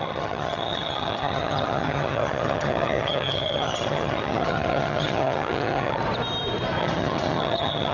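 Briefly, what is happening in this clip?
Busy multi-court indoor volleyball hall: a constant babble of players' and spectators' voices, broken by frequent sharp smacks of volleyballs being hit and short high-pitched squeaks, all echoing in the large room.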